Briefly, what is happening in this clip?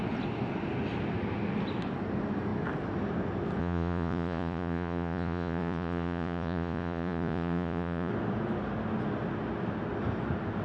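Heavy diesel engine running steadily, a low even hum under a wash of machinery noise, with no change in level across the whole stretch.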